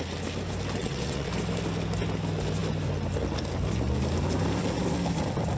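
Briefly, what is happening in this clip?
Mercedes-Benz G-Class engine working under load as the SUV crawls up a loose rocky slope.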